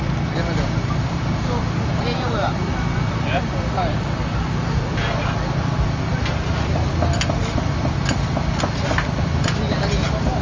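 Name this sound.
spatula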